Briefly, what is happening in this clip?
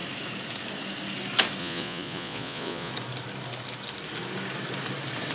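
Model railway trains running on the layout: a steady rolling rattle of wheels on track with a low motor hum, broken by four sharp clicks.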